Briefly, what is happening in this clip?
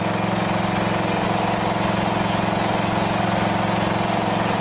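AL-KO Powerline ride-on mower's petrol engine running steadily after a jump start, its charging system working.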